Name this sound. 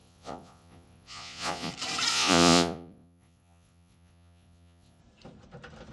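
power driver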